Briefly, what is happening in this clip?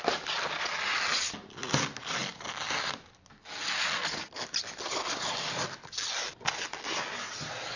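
Protective plastic film being peeled off and handled, a rustling, tearing noise in irregular stretches with short pauses.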